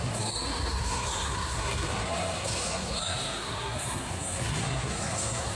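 Volleyballs being hit and bouncing on a hardwood gym floor, a few scattered thuds, with short high sneaker squeaks and players' voices in a large gym.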